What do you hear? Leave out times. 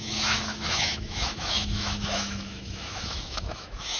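Short straw hand broom scrubbing a soap-lathered rug.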